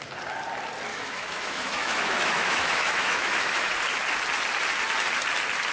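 Theatre audience applauding, swelling over the first couple of seconds and then holding steady.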